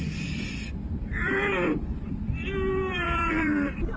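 A man howling like a wolf: a short hiss at the start, then a brief howl and a longer howl that slowly falls in pitch.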